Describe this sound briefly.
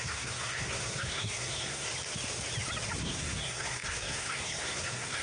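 A large flock of young broiler chickens peeping and cheeping all at once, many short high chirps, as they crowd around the pan feeders to eat. A steady low hum and scattered soft thumps run underneath.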